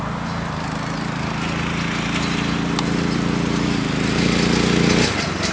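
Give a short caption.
Small 9 hp go-kart engine running, its pitch climbing again and again as the kart speeds up across the grass and settling back in between.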